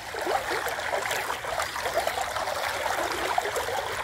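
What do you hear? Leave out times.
Shallow river water running steadily over rocks and a small riffle.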